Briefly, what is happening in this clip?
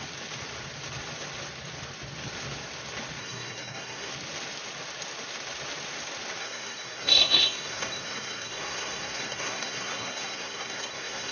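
Heavy rain falling steadily on the street and on the window glass.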